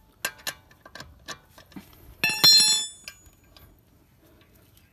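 Steel lug wrench and bar clinking at a car wheel: a few light metallic clicks, then one loud ringing clang about two and a half seconds in.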